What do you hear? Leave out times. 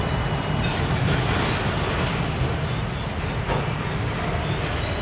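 Freight train of autorack cars rolling past on steel rails.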